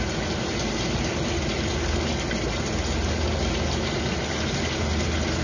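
Steady rushing water noise with a low hum beneath it.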